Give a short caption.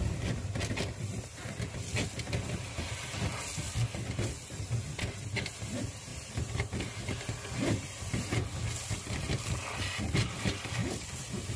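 Dryer vent cleaning hose working inside a clogged dryer vent duct: a steady rushing hiss and hum of air, with constant rattling and clicking as lint and debris are knocked loose and pulled through.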